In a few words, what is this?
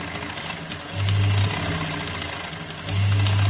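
embroidery machine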